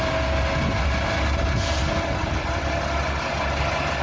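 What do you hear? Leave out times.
Municipal tanker truck's diesel engine running steadily as it powers a hose spraying disinfectant, with an even hiss of the water jet underneath.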